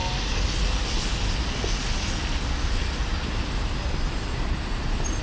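Wet city street ambience: a steady hiss of rain and traffic on wet road, with a low rumble underneath.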